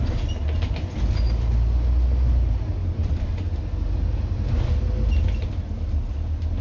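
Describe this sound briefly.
Scania N230UD double-decker bus's five-cylinder diesel working hard under way, heard from inside the passenger saloon as a loud low rumble. Occasional knocks and rattles from the body come through, and the drive eases off briefly a few times.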